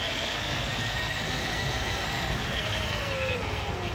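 Power drill motor spinning a paint-covered canvas: a steady whine that drops in pitch near the end as the drill slows down.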